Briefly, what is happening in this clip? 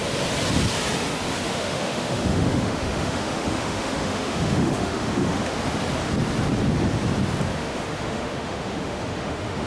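Sea surf breaking and washing against a rocky shore.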